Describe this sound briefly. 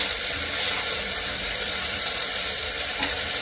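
Onion-tomato masala sizzling gently in oil in a pressure cooker, a steady soft hiss while it is fried until the oil separates.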